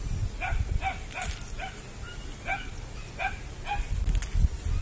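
A dog barking repeatedly: a run of short barks at uneven spacing.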